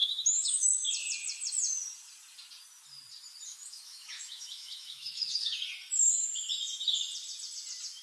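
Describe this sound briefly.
A songbird singing in bouts of rapid high trills and chirps, with short pauses between the bouts.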